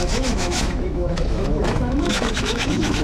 Handyman is cleaning the rust from the kiosk (jaak sova)